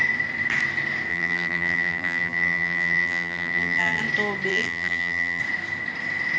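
A steady high-pitched tone, with a brief voice sound about three and a half seconds in.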